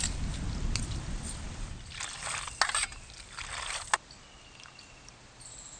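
A low rumble with a few short scrapes, then, from about two seconds in, water sloshing and dribbling for about two seconds as hands squeeze soaked flattened rice (chira) in a steel bowl of water.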